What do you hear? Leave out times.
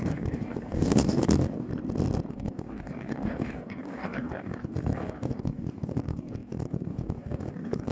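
Wind rushing over the microphone of a camera on a road bicycle ridden at speed. It swells louder in gusts a few times.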